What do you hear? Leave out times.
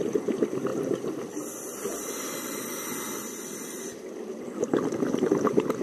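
Scuba diver breathing underwater through a demand regulator.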